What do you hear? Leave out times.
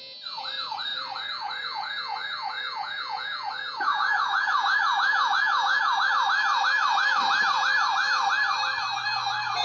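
Several NOAA weather alert radios sounding their alarms for the required weekly test.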